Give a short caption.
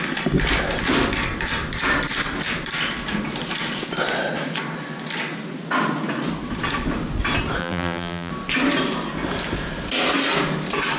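Steel scaffold tubes and fittings clanking and knocking against each other in irregular metallic clinks as they are handled.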